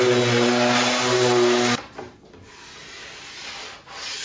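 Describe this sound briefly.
Handheld cordless drill running in bursts.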